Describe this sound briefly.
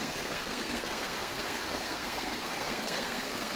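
Steady rush of a mountain creek running beside the trail.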